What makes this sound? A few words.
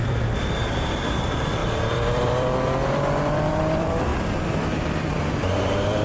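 motorcycle engine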